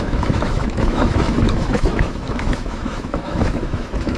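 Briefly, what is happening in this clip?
Mountain bike ridden over a rough trail: a continuous rumble of tyres on the ground with the bike rattling and many sharp knocks and clicks throughout.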